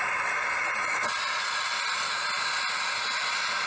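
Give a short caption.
Oxy-fuel torch flame hissing steadily as it heats a steel tube to a glow.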